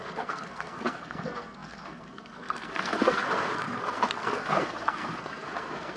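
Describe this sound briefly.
Lake water lapping and splashing against shoreline rocks.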